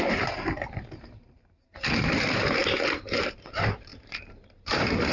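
Woven plastic feed sacks rustling and crackling as they are pulled and shifted by hand, in loud irregular bursts with a short break about one and a half seconds in.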